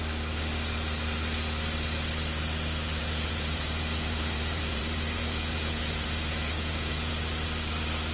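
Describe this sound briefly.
Single-engine piston light airplane's engine and propeller running steadily in cruise, heard from inside the cabin as a constant low drone.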